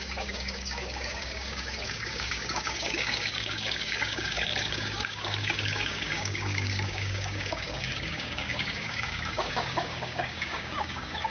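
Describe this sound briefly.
A flock of free-range village chickens clucking and cackling.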